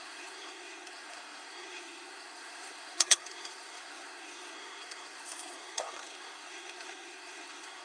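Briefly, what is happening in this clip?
A steady faint hum under scattered short clicks and knocks of pens and paint markers being handled and put down on a wooden table, coming in a few brief clusters.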